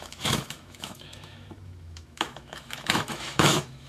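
A cardboard shipping box being handled to open it: a few short, sharp scrapes and knocks against the cardboard, the loudest a little before the end.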